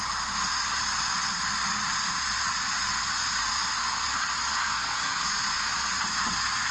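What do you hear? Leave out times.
Abrasive media blasting nozzle running continuously: a steady, loud hiss of compressed air and grit with no pauses.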